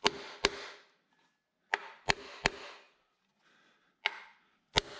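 About eight sharp knocks in twos and threes as the front timing cover of a BMW N62 V8 is tapped to seat it, its top edge not yet sitting flush against the engine.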